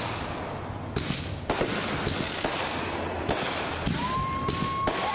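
Aerial fireworks going off: a constant hiss and crackle with several sharp bangs. Late on, a high whistle holds one pitch and is then joined by a second whistle that rises in pitch.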